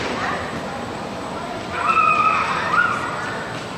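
A child's high-pitched voice calling out for about a second, a little after the midpoint, over a low murmur of background noise.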